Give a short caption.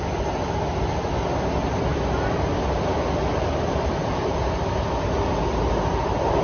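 Singapore MRT train running underground, heard from inside the passenger car: a steady rumble of wheels on rail with a faint motor whine.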